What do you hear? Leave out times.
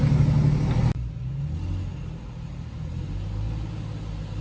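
A car engine on a race circuit.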